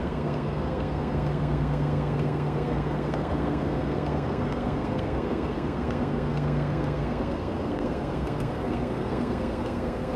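Steady mechanical hum and rumble of a railway platform beside a standing KTX high-speed train, with faint, regular footsteps on the tiled platform.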